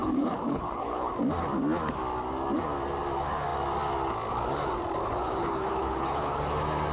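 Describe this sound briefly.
Dirt bike engine revving under hard riding, its pitch rising and falling constantly with throttle and gear changes.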